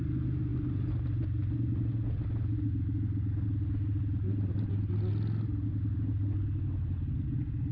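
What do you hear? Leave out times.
Harley-Davidson Forty-Eight's air-cooled 1200 cc V-twin running under way, its pitch rising and falling several times as the throttle is opened and closed.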